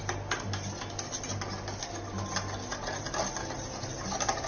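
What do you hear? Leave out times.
Metal spoon stirring a thin curd-and-spice mixture in a steel bowl, clinking against its sides.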